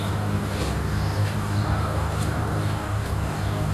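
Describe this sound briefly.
A steady low hum with a few faint bird chirps and occasional sharp clicks and rustles, as a folding camping cot's frame and fabric are handled.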